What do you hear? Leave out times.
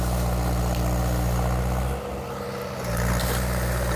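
Case mini excavator's diesel engine running steadily while it works.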